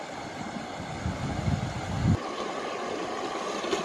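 Steady rush of river water pouring over rocks and a small rapid. The sound changes character about two seconds in, and a short sharp splash comes near the end.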